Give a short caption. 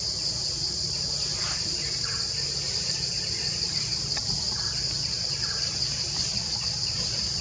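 Steady insect chorus: an even, high-pitched drone that holds without a break, over a low rumble of background noise.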